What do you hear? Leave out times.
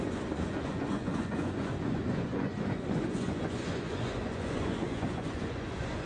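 Freight train cars (boxcars, tank cars and covered hoppers) rolling past: steady, loud noise of steel wheels running on the rails, without letup.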